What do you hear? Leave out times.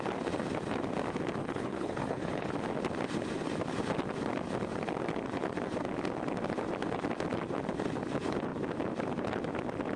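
Steady rush of a diesel-hauled train running at speed, heard at an open carriage window, with wind buffeting the microphone.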